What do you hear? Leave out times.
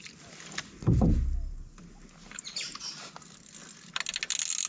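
Irregular splashing and knocking in a canoe while a hooked trevally is played on rod and reel.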